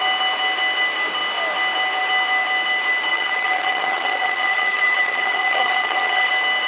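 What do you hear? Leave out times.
Dutch level-crossing warning bells ringing steadily without a break while the barriers are down, signalling that a train is due.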